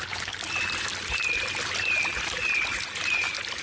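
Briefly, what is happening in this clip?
Fountain water splashing and trickling steadily.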